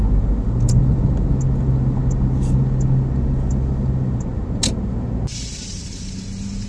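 Car driving along, heard from inside the cabin: a steady low road and engine rumble. About five seconds in, the sound changes abruptly and drops in level.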